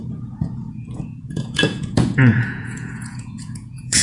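A butane blow torch head being fitted onto a cassette gas canister: a few sharp metallic clicks, with a short hiss of gas about two and a half seconds in.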